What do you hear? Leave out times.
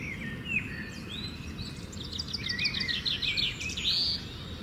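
Small birds chirping and twittering, with quick runs of short, high, downward-sweeping notes, over a faint steady low hum.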